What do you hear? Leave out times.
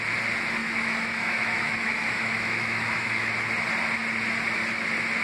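New York City Subway R160 train on the track beside the platform: a steady rumble and hiss, with a low hum that drops out and returns a few times.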